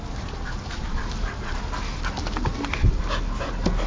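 Two dogs fighting: scuffling noises, with a sharp thump about three seconds in.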